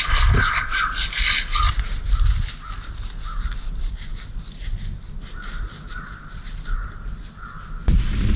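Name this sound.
clothing rustle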